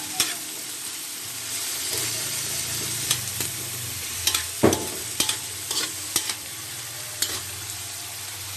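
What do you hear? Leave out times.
Green beans and carrots sizzling in oil in a wok while a spatula stirs them.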